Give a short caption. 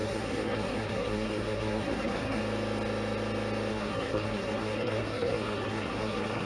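Ford Fusion engine held steady at about 3000 rpm in neutral, heard from inside the cabin as a constant drone that doesn't change in pitch. The engine is revved this way to work trapped air pockets out of the cooling system, which is causing overheating and no cabin heat.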